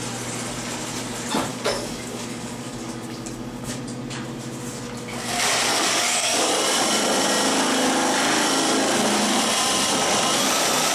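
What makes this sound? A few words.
electric drill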